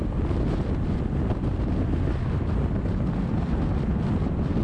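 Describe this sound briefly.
Wind noise on a GoPro camera's microphone as the car drives along: a steady, deep rush that holds at one level without a break.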